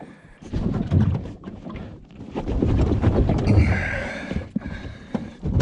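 Padded boat seat being yanked and twisted on its pedestal mount: irregular thuds, rattles and rubbing, with a brief creak about four seconds in. The seat is stuck and will not lift off its post.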